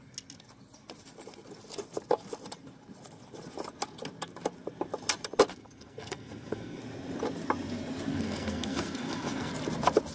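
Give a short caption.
A wrench clicking and clinking on metal as the wiper motor's mounting bolts are undone: scattered sharp clicks, some in quick runs.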